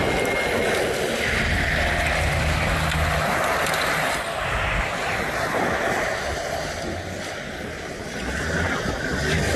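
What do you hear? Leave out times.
Land Rover Discovery turbo-diesel engines working hard on a steep dirt incline, with tyres scrabbling on loose soil.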